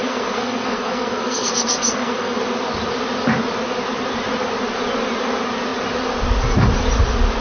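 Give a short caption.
A honeybee swarm buzzing in a steady, many-toned drone as the bees settle into a wooden bait hive. Occasional low rumbles come and go.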